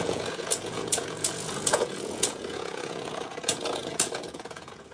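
Two Beyblade tops, Winning Valkyrie and Ace Dragon, whirring as they spin in a clear plastic stadium, with irregular sharp clacks as they collide. The whir grows quieter toward the end as the tops lose spin.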